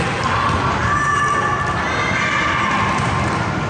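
Basketball players shouting and calling out over one another on the court, with short flat squeal-like tones mixed in.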